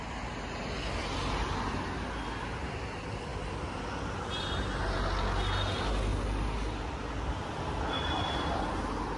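Street traffic noise: cars and other vehicles driving past in a steady rumble, which swells louder as one passes close about four and a half to six and a half seconds in.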